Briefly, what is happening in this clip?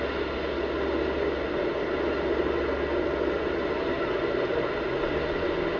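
Steady hiss with a low hum and faint steady tones underneath, unchanging throughout, with no distinct sound event.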